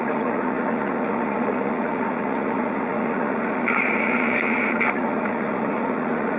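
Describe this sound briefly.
Steady hum and hiss of an aquarium air pump running, with the bubbling of its air curtain.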